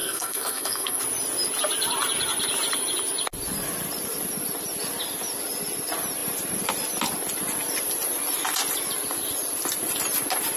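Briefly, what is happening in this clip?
Puppies suckling at their mother's teats.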